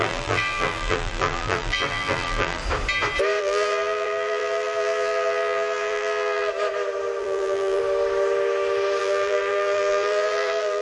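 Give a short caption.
Narrow-gauge steam locomotive's whistle, held as one long chord of several notes at once, wavering slightly in pitch now and then.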